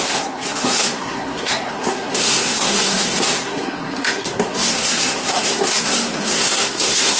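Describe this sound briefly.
Kitchen clatter while cooking: utensils and pans knocking and clinking over and over.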